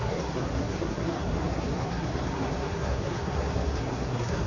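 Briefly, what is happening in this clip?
Steady low rumbling noise.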